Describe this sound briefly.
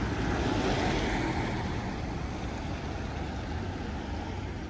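Road traffic passing on a wet road: cars and vans go by one after another, each swelling with tyre hiss over a low engine rumble.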